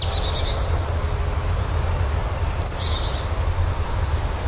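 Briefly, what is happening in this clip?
Songbirds singing in woodland: short songs of quick high whistles falling in pitch.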